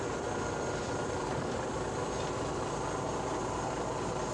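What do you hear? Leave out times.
Crane machinery and its engine running steadily as the crane hoists a fish tub.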